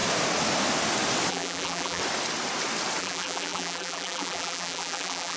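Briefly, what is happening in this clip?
Ocean surf washing over a rocky shoreline and into a small cove.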